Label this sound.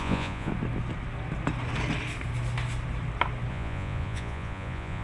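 eating utensils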